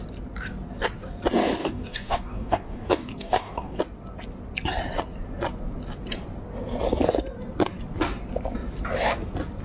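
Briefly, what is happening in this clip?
Close-miked eating sounds: chewing and slurping noodle soup from a spoon.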